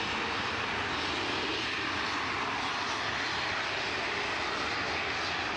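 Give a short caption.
Several BAE Hawk T.1 jet trainers running their Rolls-Royce Adour turbofans at high power on the runway, lined up for a formation take-off: a loud, steady jet noise.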